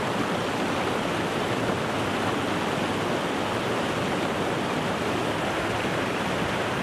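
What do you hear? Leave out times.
Fast-flowing rocky stream rushing and churning, a steady loud water noise.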